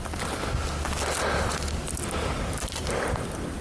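Irregular scuffing and crackling, most likely footsteps, over a low steady rumble.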